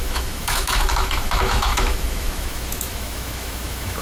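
Typing on a computer keyboard: a quick run of keystrokes over the first two seconds, then quiet keys over a low steady hum.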